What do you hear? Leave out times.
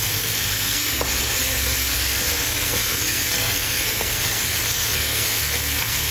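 Shimeji mushrooms stir-frying in hot oil in a wok: a steady sizzle, with a spatula scraping and tossing them and a few light knocks against the pan.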